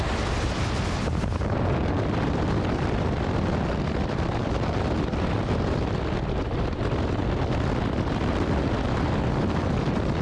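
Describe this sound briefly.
Steady wind rush buffeting the microphone of a motorcycle at road speed, with the bike's running and tyre noise underneath.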